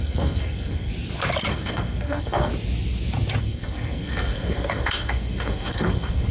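A few scattered metallic clinks and knocks as a heavy winch on its steel mount is handled and lifted off a truck's steel flatbed. The loudest knock comes a little past the middle, with another near the end.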